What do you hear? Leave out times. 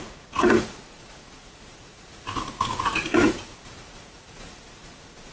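Typing on a computer keyboard.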